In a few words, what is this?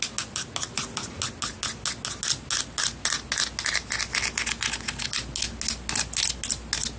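plastic pen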